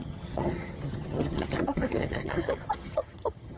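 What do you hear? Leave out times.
Close handling noise: winter clothing rustling and rubbing against the microphone, with irregular clicks and knocks.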